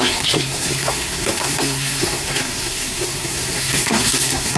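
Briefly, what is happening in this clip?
Scattered sharp plastic clicks and knocks with crinkling of protective plastic film as a Lexus IS300 headlight assembly is handled and fitted by hand.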